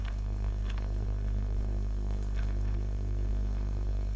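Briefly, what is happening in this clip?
Computer keyboard keystrokes: a few faint scattered taps.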